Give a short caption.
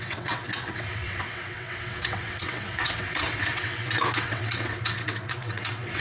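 Irregular clicks, knocks and clinks of hard objects being handled, over a steady low hum.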